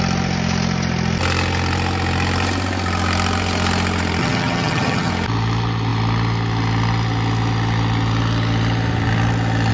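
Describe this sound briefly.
Diesel tractor engines running steadily under load while hauling heavily loaded sugarcane trolleys. The engine note shifts abruptly to a new pitch several times.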